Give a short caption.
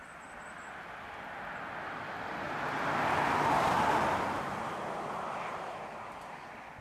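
Citroen C6 diesel saloon driving past on a country road.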